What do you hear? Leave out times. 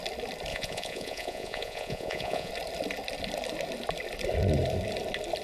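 Underwater sound picked up through a waterproof action camera's housing.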